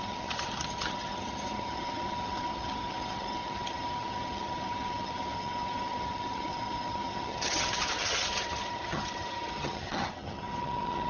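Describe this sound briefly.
Kitchen handling sounds at a gas stove: scattered clicks and rustles, with a low steady hum from the pot on the burner.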